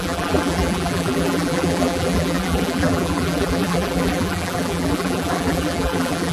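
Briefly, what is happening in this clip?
Very heavy rain pouring down steadily: a dense, even wash of downpour noise with no letup and no thunderclaps.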